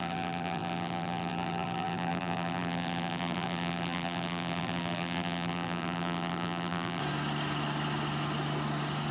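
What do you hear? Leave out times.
Sonalika GT20 compact tractor's diesel engine running steadily at a constant speed.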